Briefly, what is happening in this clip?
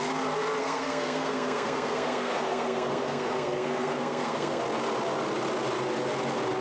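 Several dirt-track sportmod race cars' engines running together on the oval, their pitch rising and falling as they accelerate out of and lift into the turns.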